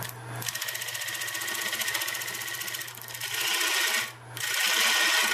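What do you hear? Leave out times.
Carbide-tipped roughing gouge (Easy Wood Tools Easy Rougher) cutting into spinning mesquite on a wood lathe, making wide, rough cuts at the base of a hollow vessel.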